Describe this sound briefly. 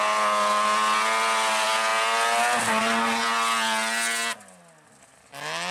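Rally car engine revving hard on a gravel stage, its pitch climbing through each gear and dropping at every shift or lift.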